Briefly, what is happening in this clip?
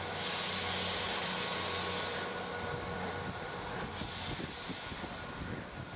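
Midland 4F 0-6-0 steam locomotive running slowly tender-first toward the platform.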